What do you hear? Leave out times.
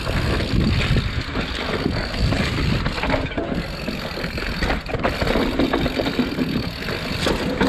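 Mountain bike rolling over a bumpy dirt trail: a steady rumble of tyres on the ground with irregular rattles and knocks from the bike.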